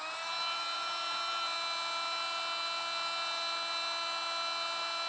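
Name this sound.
air pump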